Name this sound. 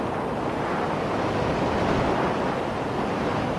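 wind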